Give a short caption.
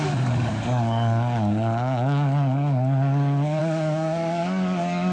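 Two rally cars in turn driving hard along a gravel stage.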